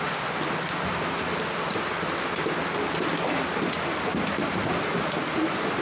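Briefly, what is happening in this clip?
Goats' hooves knocking and clattering on a wooden plank ramp as a herd walks down it, over a steady hiss.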